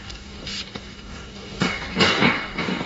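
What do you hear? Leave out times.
Pen writing on paper: faint, irregular scratching strokes with a few small taps of the pen tip.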